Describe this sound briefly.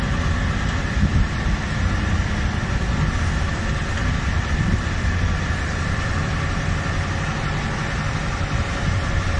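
Heavy truck's diesel engine running steadily under way, heard from inside the cab.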